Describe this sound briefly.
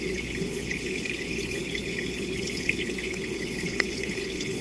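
Underwater ambient noise recorded by a submerged camera: a steady, muffled rush with faint scattered clicks.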